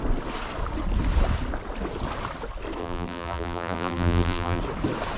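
Wind buffeting an action camera's microphone, a low rumble that rises and falls in uneven gusts.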